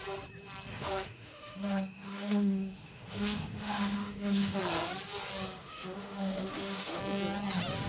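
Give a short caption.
Small electric RC helicopter (Goosky S2) buzzing and whining in flight, its pitch rising and falling as the rotor is loaded and unloaded through manoeuvres.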